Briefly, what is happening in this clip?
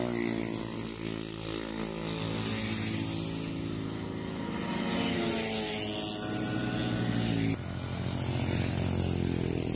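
Motorcycles riding past one after another, their engine notes rising and falling as each goes by.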